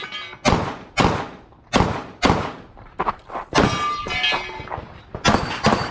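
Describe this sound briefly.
Semi-automatic pistol fired over and over in quick pairs and short strings, with brief pauses between groups of shots.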